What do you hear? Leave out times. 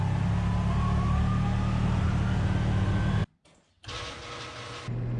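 Farm machinery and engines running steadily.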